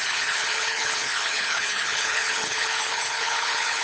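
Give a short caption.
Handheld electric angle grinder with a sanding disc running against the edge of a painted wooden panel.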